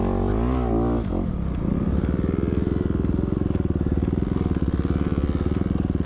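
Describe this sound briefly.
Dirt bike engine running close by under load, its pitch rising and falling with the throttle as the bike climbs over rough, rocky ground, with several sharp revs.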